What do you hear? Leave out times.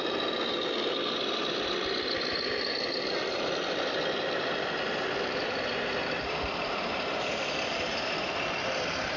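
Scale RC truck sound modules playing diesel lorry engine noise, with a reversing beeper, over the steady din of a busy show hall.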